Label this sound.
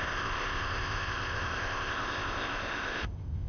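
heat gun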